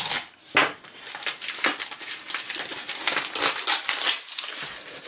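Cardboard mailer and its packing being handled and pulled open, with irregular crinkling, rustling and crackling.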